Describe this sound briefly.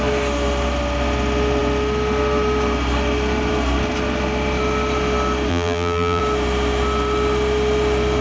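John Deere 320 skid steer's diesel engine running steadily while it pushes and stacks snow, its pitch shifting a few times with the throttle and load.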